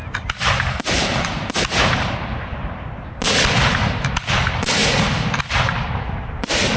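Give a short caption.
Aerial fireworks shells bursting in quick succession at a professional display: sharp reports one after another, with a continuous low rumble of echoes between them.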